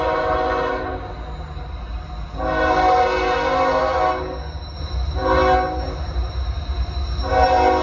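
CSX freight locomotive's multi-chime air horn blowing the grade-crossing signal: a long blast ending about half a second in, a second long blast, a short one, and the final long blast beginning near the end.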